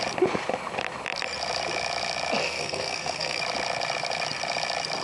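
A ceramic coffee mug knocked and tipped about on straw-covered ground by an animal's muzzle: a few sharp knocks and clinks, with a quick cluster of three about a second in, then only small ticks over a steady background hiss.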